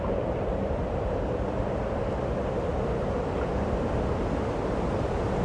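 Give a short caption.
Steady whir of a DJI Phantom 2 quadcopter's motors and propellers, mixed with wind rush, as heard from the GoPro mounted on the hovering drone.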